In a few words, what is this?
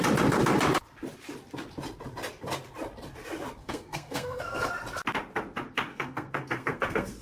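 tile tapping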